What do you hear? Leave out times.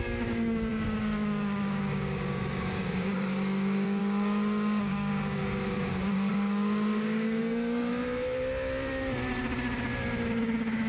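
Suzuki GSX-R 750 SRAD's inline-four engine heard from on board under hard acceleration.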